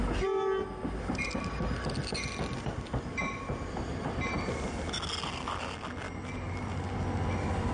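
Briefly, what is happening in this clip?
A diesel-hauled commuter train arriving.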